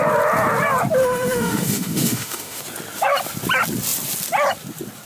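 A pack of young beagles baying on the trail of a cottontail rabbit: hounds giving tongue as they run the scent. It opens with a chorus of long, overlapping bays, then thins to about five short, separate barks in the second half. A rustling of dry brush runs underneath.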